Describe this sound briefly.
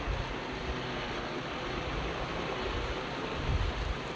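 Komatsu D51PX crawler bulldozer working, its diesel engine giving a steady rushing noise with irregular low rumbles.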